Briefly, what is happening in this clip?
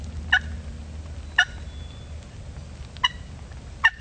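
Wild turkey calling.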